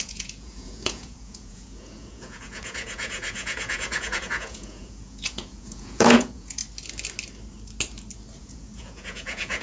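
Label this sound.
marker pen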